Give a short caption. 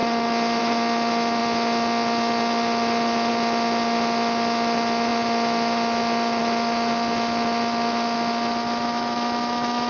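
Motorcycle engine running steadily at road speed, heard from the bike itself.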